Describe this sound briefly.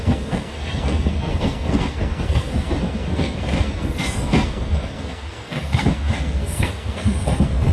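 Express passenger train's coaches rolling past on the track.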